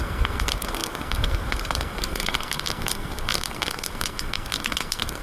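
Wood fire crackling in a hot-tent wood stove, with many sharp, irregular pops and snaps.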